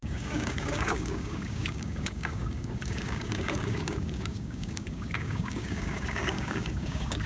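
Steady low rumble of wind on the phone's microphone, with scattered light knocks and rustles as a nylon gill net is hauled over the gunwale into a wooden outrigger boat.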